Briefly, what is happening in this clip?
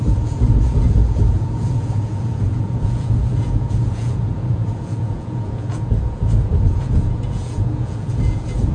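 Sleeper carriage of an overnight express train running along the track, heard from inside the compartment: a continuous low rumble that swells and eases, with a steady faint hum above it.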